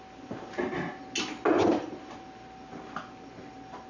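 Hand tools and bonsai wire being handled: a few light knocks, then a sharp click about one and a half seconds in, followed at once by a louder clunk, as excess wire is cut and the cutters are put down. A faint steady hum runs underneath.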